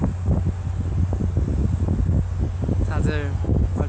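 A steady low rumble of wind on a phone microphone outdoors, with irregular soft knocks and rustles of the phone being handled. A man's voice comes in briefly about three seconds in.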